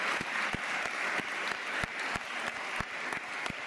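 A crowd of choir singers applauding, with louder claps standing out at a steady rate of about three a second.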